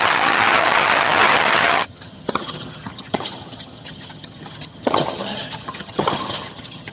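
Stadium crowd applauding after a point, cut off abruptly about two seconds in. Then, in a hushed arena, a tennis ball is bounced and struck back and forth by racquets: a string of sharp pops roughly a second apart.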